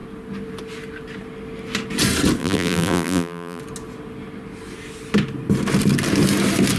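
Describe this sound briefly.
Plastic shrink-wrap on toy boxes crinkling and cardboard rustling as the boxes are handled inside a shipping carton. The sound comes in irregular bursts.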